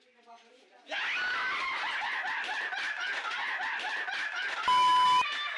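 A group of people suddenly bursts into loud screaming and laughter about a second in, and it keeps going. Near the end a loud steady beep tone lasts about half a second.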